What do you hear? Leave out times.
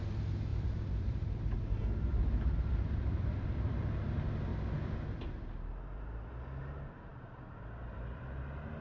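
Diesel dump truck pulling a semi end-dump trailer, its engine running as it drives off across a gravel lot.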